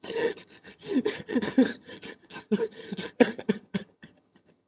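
A man laughing breathily under his breath, in a run of short, irregular gasps, each ending in a brief voiced sound that falls in pitch.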